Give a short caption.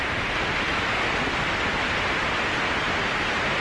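Loud, steady rush of wind buffeting the microphone while travelling fast in the open, with no distinct engine note.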